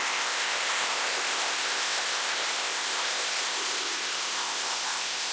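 Steady rush of the Véu de Noiva waterfall pouring into its pool.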